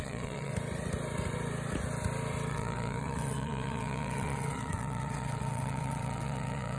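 Riding mower engine running at a steady pitch as the mower drives away along a dirt track, with a few faint knocks and rattles.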